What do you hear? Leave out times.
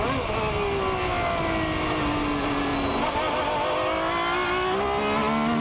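Ferrari 333 SP's 4.0-litre V12 at race pace, heard from the cockpit.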